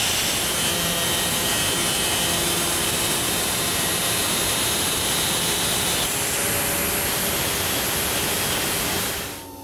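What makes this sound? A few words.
angle grinder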